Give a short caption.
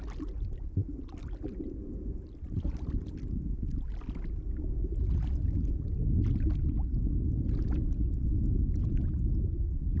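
Underwater ambience.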